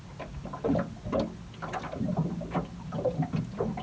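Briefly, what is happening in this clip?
Sounds of a small fishing boat on the water: water slapping against the hull, with irregular light knocks and clicks.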